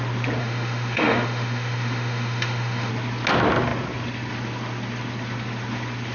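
Steady low hum and water hiss of reef aquarium pumps and circulation, broken by two sharp knocks about two seconds apart, each ringing briefly.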